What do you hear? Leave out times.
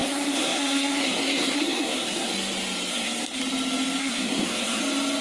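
Radio-controlled Tiger 1 model tank driving: the whine of its electric drive motors and gearboxes, mixed with the simulated engine sound from its Clark TK24S sound unit. The whine rises and falls in pitch as the tank steers and grows quieter as it moves away.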